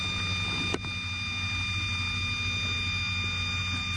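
A steady mechanical hum with a constant high-pitched whine over it, broken once by a sharp click about a second in.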